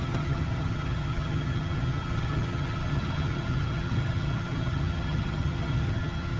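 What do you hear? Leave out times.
Helicopter rotor and engine heard from inside the cabin: a steady low throb with a constant high whine over it.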